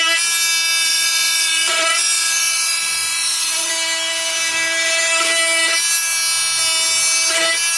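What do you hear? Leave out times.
FLEX FX4111 cordless oscillating multi-tool running steadily with a high, even buzz while its blade cuts through chunks of raw meat.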